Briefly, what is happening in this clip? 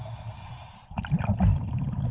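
Scuba regulator breathing heard underwater.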